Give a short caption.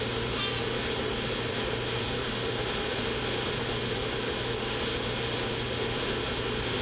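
Ship's diesel machinery running with a steady, unchanging low drone, heard on board the vessel.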